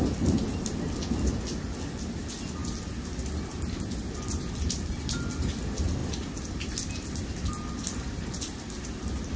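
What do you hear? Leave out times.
Heavy rain falls steadily on a patio and yard while a long peal of thunder rumbles.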